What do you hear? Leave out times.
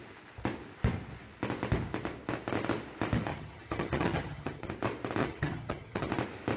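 Aerial fireworks display.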